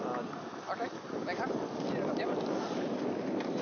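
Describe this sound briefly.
BMX bike tyres rolling on skatepark concrete, with a few sharp knocks of bikes landing and hitting ramp edges, over people talking in the background.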